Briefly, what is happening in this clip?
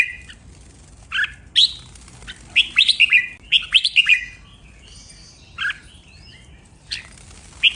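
Red-whiskered bulbul singing.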